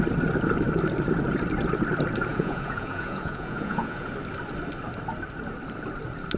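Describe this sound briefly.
Underwater sound of a scuba diver breathing through a regulator.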